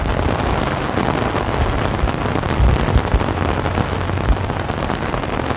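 Steady heavy rain falling on trees and a wet road: a dense, even patter of drops, with a few soft low thumps about halfway through.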